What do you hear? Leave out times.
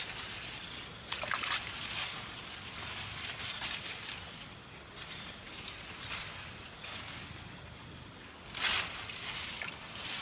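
Insects calling outdoors.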